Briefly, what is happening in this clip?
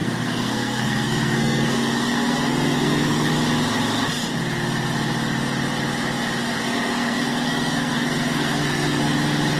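Yamaha MT-01's 1670 cc V-twin running on a motorcycle dyno, its rear wheel driving the roller. Revs are held mostly steady.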